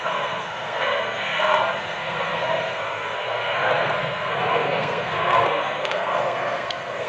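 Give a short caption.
Turbofan engines of a Brazilian Air Force Embraer ERJ-family jet at takeoff power during its takeoff roll.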